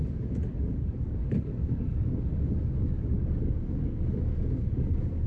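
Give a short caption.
Steady low rumble of a car's tyres and engine, heard inside the cabin while driving.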